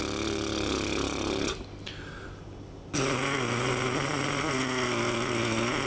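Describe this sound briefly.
Trumpet mouthpiece buzzed with the lips as a gentle embouchure warm-up.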